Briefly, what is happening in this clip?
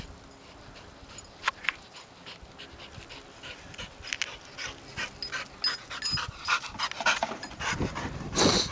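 Pit bull–Dalmatian mix dog panting, a quick run of short breaths.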